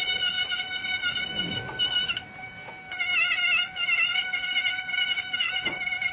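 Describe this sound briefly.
Handheld rotary carving tool with a burr, whining at high speed as it cuts ngọc am wood.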